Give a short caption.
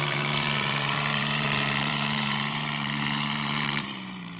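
Small Yanmar 4WD tractor's three-cylinder diesel engine revving hard under load as it drives out of the mud.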